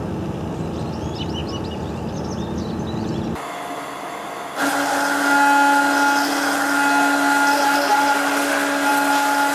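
Outdoor rumble with a few faint high chirps. About five seconds in, an electric overhead garage door opener starts and runs with a steady hum as the shop door rises.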